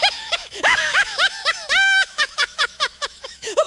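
High-pitched laughter in a fast run of short rising-and-falling 'ha' notes, with one longer held note about two seconds in; it is laid over the lion as his 'laugh' and is not a lion's call.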